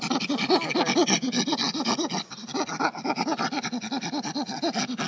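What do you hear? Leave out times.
Recorded chimpanzee food barks played back from an exhibit's push-button sound panel.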